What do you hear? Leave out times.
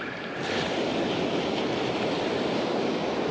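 Ocean surf.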